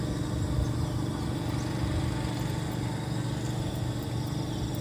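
A motor's steady low hum over a faint even hiss of outdoor background.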